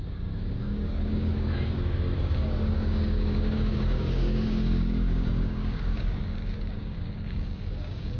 南寮漁港, Lüdao Township - Visitors Pier
Visitors Pier
Binaural recordings
Sony PCM D100+ Soundman OKM II
Lyudao Township, Taitung County, Taiwan, 31 October 2014